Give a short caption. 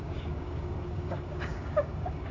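A motor vehicle's engine running steadily with a low rumble and a faint constant hum.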